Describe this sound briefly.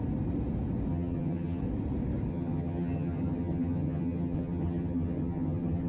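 Steady cabin roar of an Airbus A321neo descending on approach, heard from a window seat beside its CFM LEAP-1A turbofan, with a faint steady hum running through it.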